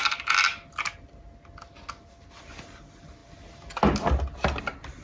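Hard plastic 3D-printed parts being handled: a rustle and scrape at first, then a sharp plastic knock about three and a half seconds in as the red battery adapter meets the white case, followed by a few light clicks.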